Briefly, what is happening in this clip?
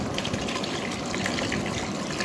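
Water pouring in a steady stream from a large plastic bottle into a big metal pot of milk and rice-flour mixture, splashing into the liquid as the pot fills.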